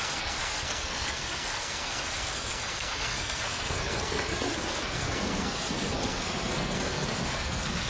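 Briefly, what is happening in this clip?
Steady heavy rain on a motor grader's cab roof and windows, heard from inside the cab.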